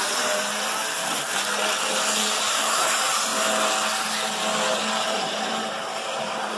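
Märklin model electric locomotive running along the layout track: a steady whine from its small electric motor over the running noise of its wheels on the rails.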